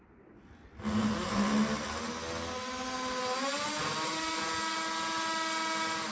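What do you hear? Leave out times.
Corded electric drill boring a hole in plywood.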